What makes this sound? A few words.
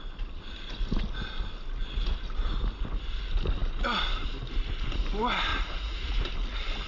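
wave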